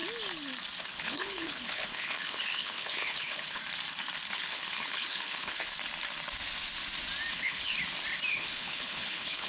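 Cubes of paneer frying in hot oil in a small pan on a portable gas stove: a steady sizzle dotted with fine crackles.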